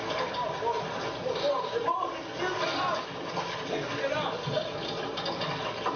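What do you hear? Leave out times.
Film soundtrack playing from a wall-mounted TV and picked up across the room.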